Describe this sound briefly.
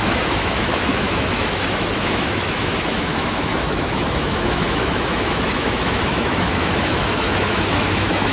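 Steady hiss of heavy rain and flood water on a street.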